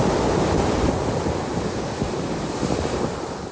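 Sea waves breaking and washing over a pebble beach, a dense steady surge that eases and fades out near the end.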